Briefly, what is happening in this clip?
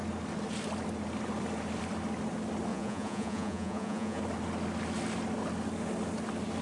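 Motorboat engine running steadily, heard on board.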